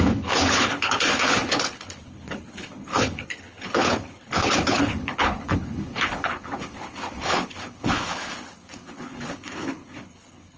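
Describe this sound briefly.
Hand building work.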